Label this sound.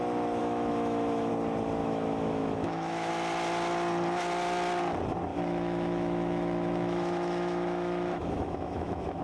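car engine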